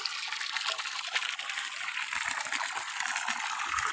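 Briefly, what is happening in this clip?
Murky, sandy water gushing from a PVC outlet pipe and splashing into a muddy puddle: the discharge of a 0.5 HP submersible pump flushing out a newly drilled borehole.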